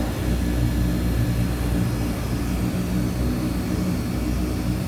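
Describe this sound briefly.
De Havilland Canada DHC-6 Twin Otter floatplane's Pratt & Whitney PT6A turboprop engine and propeller running steadily, a high turbine whine over a low propeller drone.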